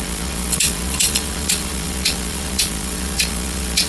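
Sharp single clicks from computer input while an on-screen list is scrolled, about two a second at uneven spacing, over a steady low electrical hum.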